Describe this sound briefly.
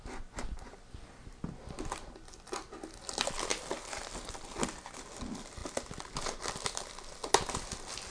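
A sealed 2018-19 Upper Deck The Cup hockey card box being unwrapped and opened by hand: the wrapper is torn and crinkled off.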